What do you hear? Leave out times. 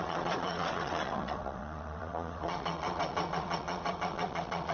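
Hydraulic rock breaker on an L&T-Komatsu PC200 excavator hammering boulders.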